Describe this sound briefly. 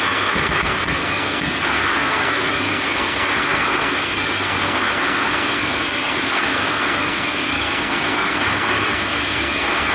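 CNC router with a 9 kW spindle machining a panel.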